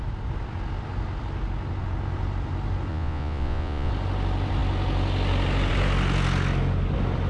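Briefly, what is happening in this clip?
Tractor diesel engines running as a procession of tractors drives past one by one. Five pass close, each growing loud and falling away, with a steady low engine hum from the queue between them.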